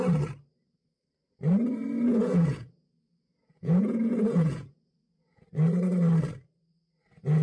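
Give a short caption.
Male African lion roaring in a full bout: a few long, loud roars that rise and fall in pitch.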